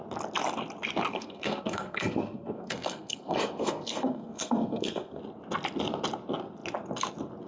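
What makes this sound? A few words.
chewing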